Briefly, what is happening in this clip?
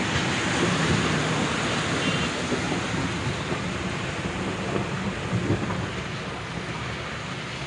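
Car heard from inside the cabin while driving slowly: a steady engine hum under the swish of tyres through standing water and mud.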